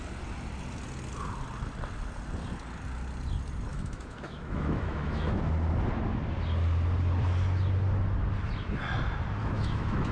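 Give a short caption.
Wind buffeting the microphone while moving downhill.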